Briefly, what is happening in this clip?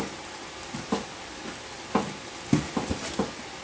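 Shelf brackets being pushed into holes in the side panel of a SteakAger cabinet: about ten light clicks and taps at uneven intervals as they seat.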